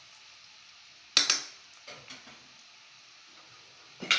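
Cauliflower pieces deep-frying in hot oil in a steel pan, a steady sizzle. A stirring spoon clatters sharply against the pan twice, about a second in and again near the end.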